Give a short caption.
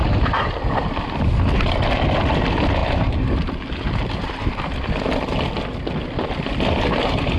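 Mountain bike riding down a rough dirt trail: wind rumbling on the microphone, with tyre noise and frequent short clicks and clatters from the bike over the ground.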